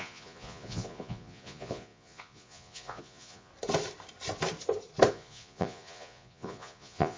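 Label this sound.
dog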